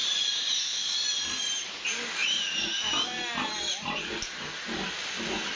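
Newborn piglet squealing continuously with a high, wavering pitch while it is held and its needle teeth are clipped. A sharp click comes near the end.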